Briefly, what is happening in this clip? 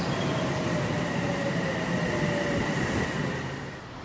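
Odakyu Line electric commuter train running in alongside the platform.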